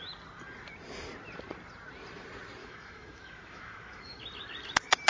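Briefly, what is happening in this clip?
Birds chirping faintly in the background, broken by two quick runs of sharp clicks.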